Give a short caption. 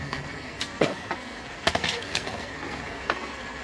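A green plastic basket handled and set down on wet concrete, giving a few short clicks and knocks over a steady background hum.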